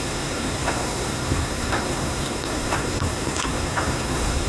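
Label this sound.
camera handling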